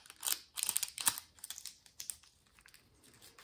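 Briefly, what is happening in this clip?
Nail transfer foil being pressed and rubbed onto a press-on nail with the fingers.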